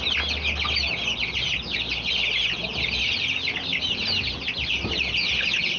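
A flock of young Silkie chicks, a few weeks old, peeping continuously: many high, short, falling cheeps overlapping without a break.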